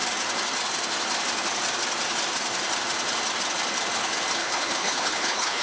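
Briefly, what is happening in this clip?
Loud, steady din of a ship's engine room with its diesel engines running: a dense mechanical clatter with fast ticking, and a steady high whine over it.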